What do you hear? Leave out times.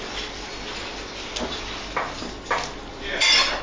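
Metal kitchenware clattering and scraping: scattered sharp clinks.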